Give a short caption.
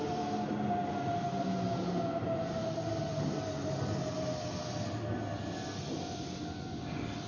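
Keihan electric train running through the station and slowing, with a whine of several tones falling steadily in pitch over a steady rushing hiss of running noise.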